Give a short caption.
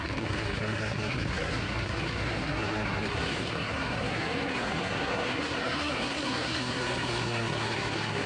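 Massey Ferguson tractor's diesel engine running hard under load as it pulls a fully loaded trolley. A backhoe loader's diesel engine runs alongside it.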